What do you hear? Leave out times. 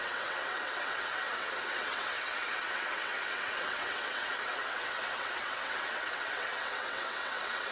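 Handheld hair dryer blowing steadily as long wet hair is dried: an even rush of air with a faint steady whine.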